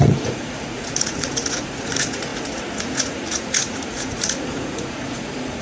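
A thump about a quarter second in, then light plastic clicks in short clusters as the layers of a MoFang JiaoShi MF3RS2 3x3 speedcube are turned.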